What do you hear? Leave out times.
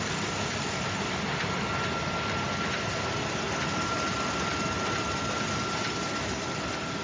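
Combine harvester's diesel engine idling steadily, with a thin steady whine over the low running sound.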